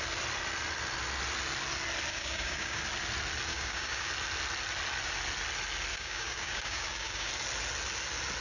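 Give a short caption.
Pole hedge trimmer running steadily as its cutter bar works over a shrub.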